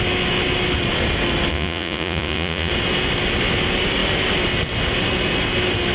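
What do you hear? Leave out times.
Electric motor and propeller of an RC foam plane running in flight, heard from the onboard camera with rushing wind noise.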